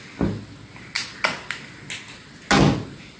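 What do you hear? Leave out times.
Scattered plastic clicks and knocks as batteries are fitted into the battery compartment of a plastic electric bubble gun.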